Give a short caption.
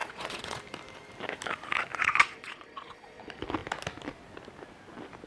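A crinkly plastic crisp packet rustles and crackles as it is opened and handled.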